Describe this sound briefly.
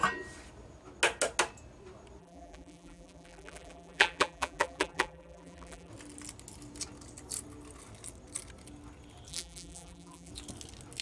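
Hard-boiled egg being cracked and peeled by hand.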